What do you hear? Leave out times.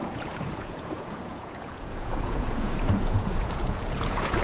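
Small waves lapping and washing against shoreline rocks in a calm cove.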